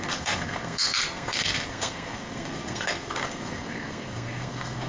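A few sharp, light clicks and taps during clicker training of a Labradoodle on a hard floor. The loudest is a quick pair about a second in, with single clicks just before and after it and a fainter one near the middle.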